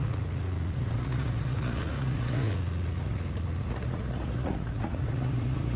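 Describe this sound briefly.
A motor vehicle's engine running continuously, its pitch rising and falling again and again as the throttle changes.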